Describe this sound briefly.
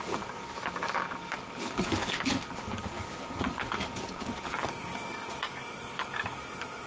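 Jack Russell Terrier puppies' paws and claws tapping and scrabbling on a rag rug and wooden floorboards as they play and scamper.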